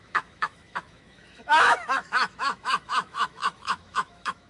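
A man laughing hard in short breathy pulses, about four a second, with one longer, louder burst of laughter a little over a second in.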